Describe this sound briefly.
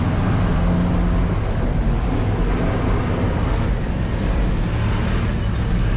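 Tata tipper truck's diesel engine running while driving, heard from inside the cab: a loud, steady low drone whose pitch shifts a little as engine speed changes.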